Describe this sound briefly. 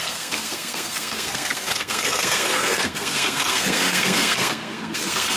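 Power drill spinning an abrasive disc over rough tree bark: a continuous rough scratching and scouring noise, broken by several sudden short gaps.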